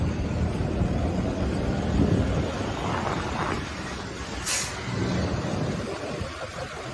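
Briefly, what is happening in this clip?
City street traffic: car and truck engines running past in a steady rumble.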